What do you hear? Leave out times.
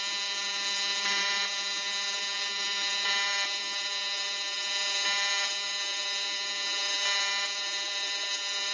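AC TIG welding arc on thin aluminium sheet: a steady electric buzz held without a break.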